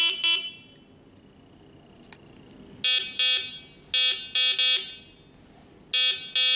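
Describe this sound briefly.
Buzzy beeps from a homemade Morse code practice oscillator's speaker, keyed by hand on a microswitch in groups of short and long tones. The later groups are sent at a lower pitch than the first.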